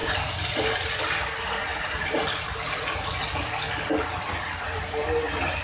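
Steady sizzling hiss of pointed gourd and potato pieces frying in spice paste in a nonstick wok, stirred with a plastic spatula. One sharp knock about four seconds in as the spatula strikes the pan.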